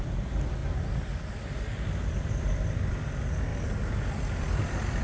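Road traffic noise: a steady low rumble of vehicles passing on a city street.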